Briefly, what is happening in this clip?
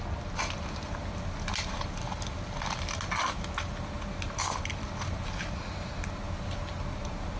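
Close-up eating sounds: a person biting and chewing chili-coated shellfish, with scattered crunchy clicks.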